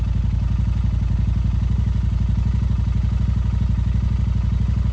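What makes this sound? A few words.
motorcycle exhaust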